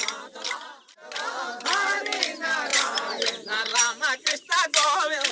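A group of men chanting a devotional refrain together, with sharp clacks of wooden sticks struck against each other in a stick dance, about every half second. The chant and clacks drop away briefly a little over half a second in, then resume.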